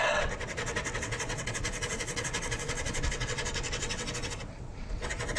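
A rooster's crow trailing off and ending under half a second in, then a scratch-off lottery ticket being scratched with quick, even strokes, pausing briefly about four and a half seconds in.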